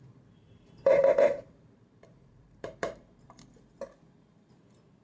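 Glass storage jars knocking and clinking as they are handled. There is a quick, loud cluster of knocks about a second in, then a few lighter single clicks.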